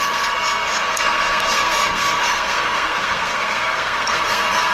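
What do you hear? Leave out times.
Metal lathe running with a steady whine from its motor and gearing while an insert tool takes a facing cut across a scrapped steel transmission gear.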